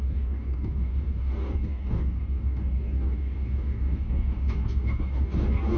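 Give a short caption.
Steady low rumble of a moving regional train heard from inside the passenger car, with a few short clicks now and then.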